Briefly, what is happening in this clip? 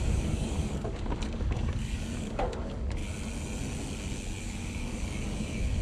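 Hope Pro 4 rear hub freewheeling with its loud ratcheting buzz in stretches as a mountain bike rolls down singletrack, the buzz stopping each time the rider pedals. Underneath runs a steady rumble of tyres and wind on the microphone.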